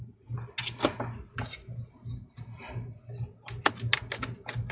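Irregular small clicks and taps of hands seating a replacement laptop CPU fan and handling a small Phillips screwdriver, busiest about four seconds in, over a steady low hum.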